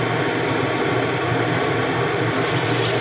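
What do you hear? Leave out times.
Pansit noodles sizzling steadily in a frying pan, over a steady background hum.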